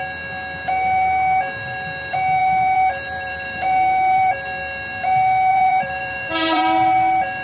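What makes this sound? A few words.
level crossing alarm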